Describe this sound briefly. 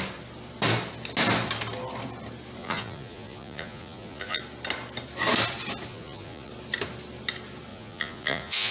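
Metal parts of a 4T40E automatic transmission's aluminum valve body clinking and knocking as it is taken apart by hand, in irregular sharp clanks and rattles.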